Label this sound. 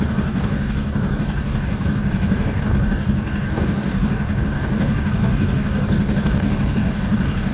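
outboard motor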